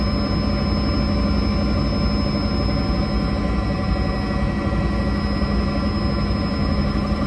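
Helicopter engine and rotor noise heard from inside the cabin: a steady, loud drone with a constant high whine over it.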